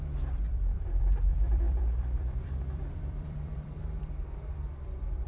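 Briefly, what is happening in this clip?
Car travelling along a motorway: a steady low road and engine rumble, with engine pitch slowly rising and falling and several louder swells.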